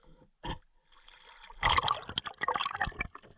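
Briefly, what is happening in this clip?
Water sloshing and gurgling in irregular bursts as a night spearfisher swims, the camera moving at and under the surface.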